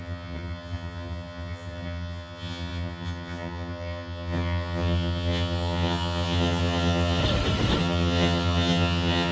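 Steel family roller coaster train running along its track, the wheel rumble and rattle growing louder from about the middle as the train comes near and passes overhead.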